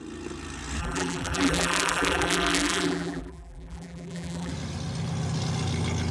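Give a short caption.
Supercharged V8 of a Cadillac CTS-V at full throttle: the revs climb, drop at each upshift and climb again through the gears.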